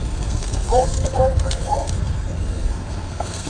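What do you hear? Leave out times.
Outdoor ambience: a steady low rumble of wind on the microphone.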